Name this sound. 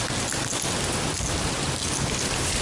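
clicks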